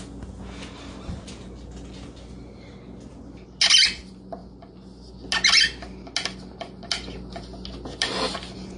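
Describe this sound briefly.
Hand screwdriver driving a screw through a plastic door catch into a cabinet panel: three short, loud, scratchy squeaks as the screw is turned in, after faint ticks of handling parts.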